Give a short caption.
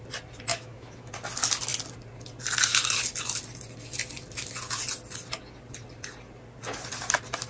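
Close-up chewing and crunching of crisp roasted nori wrapped around baked sushi, in several short bursts, with a few light clicks of a fork in a foil tray.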